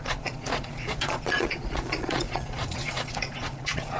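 Close-miked chewing of stir-fried webfoot octopus: soft, irregular wet clicks and smacks from the mouth, over a low steady hum.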